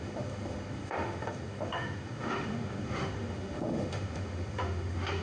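Several sharp metal clinks and knocks from a hand tool striking the steel coupling and frame under a vertical electric mixer motor, the loudest about four seconds in, over a steady low hum.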